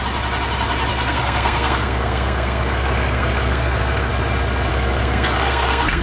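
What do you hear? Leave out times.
Dodge Hellcat's supercharged 6.2-litre HEMI V8 idling loudly. It runs steadily.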